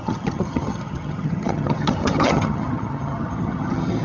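Scattered clicks and knocks of a GY6 scooter carburetor being twisted and worked loose from its rubber intake manifold by hand, over the first two seconds or so. A steady low background hum runs underneath.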